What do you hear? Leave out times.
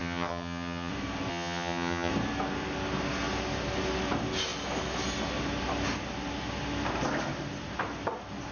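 Automatic crosscut saw line and its infeed chain conveyor running.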